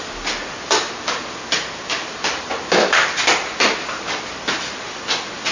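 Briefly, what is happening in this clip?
Juggling balls being caught and thrown from hand to hand.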